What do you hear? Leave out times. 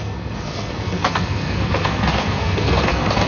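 JR Shikoku 2700 series diesel limited express train passing.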